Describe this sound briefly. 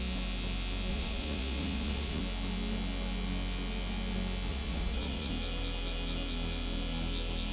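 Permanent-makeup tattoo pen running steadily against the lip, a low electric hum whose pitch and strength shift a few times.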